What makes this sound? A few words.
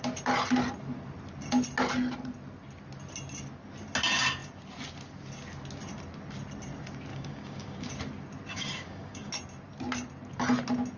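ladle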